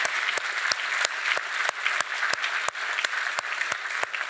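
Audience applause, a dense patter of many hands. One nearer person's claps stand out clearly on top of it, about three a second.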